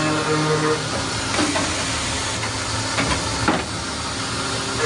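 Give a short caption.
Ajax CNC carbide cold saw running through its automatic cycle.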